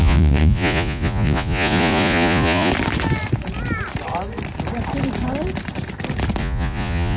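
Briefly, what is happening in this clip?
Consumer ground fireworks crackling and popping rapidly, with a quieter spell early on.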